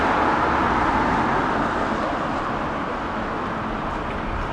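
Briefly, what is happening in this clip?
City street traffic.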